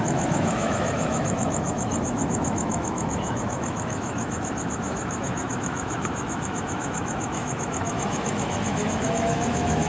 Sabado Tarde Rd, Goleta, CA, USA - Sabado at Night
Recording taken at night on Sabado Tarde Road. Crickets and some sort of bird can be heard as well as the street activity such as bicyclists riding by.
Santa Barbara County, California, USA, 22 October 2019